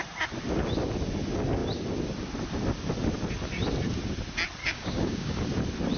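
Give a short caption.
Mallard ducklings peeping in short, high, rising chirps scattered throughout, with a mallard hen giving occasional quacks.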